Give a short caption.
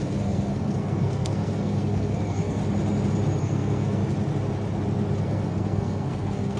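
Semi truck's diesel engine running steadily under way, a constant low drone heard from inside the cab.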